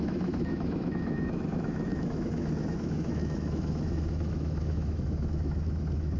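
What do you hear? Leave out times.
Komatsu D39PX-24 crawler dozer's diesel engine running steadily under load as it pushes dirt.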